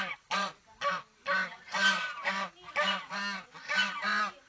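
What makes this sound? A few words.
goose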